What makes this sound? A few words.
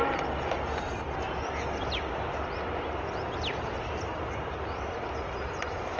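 train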